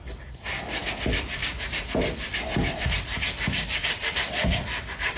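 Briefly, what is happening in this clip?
Hand sanding of cured body filler on a truck cab panel with a sanding block: quick, even back-and-forth strokes with a few light knocks.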